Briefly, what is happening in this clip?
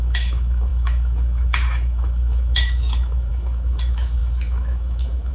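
Spoon scraping and tapping against a small plate as food is scooped up: a handful of short scrapes and clicks.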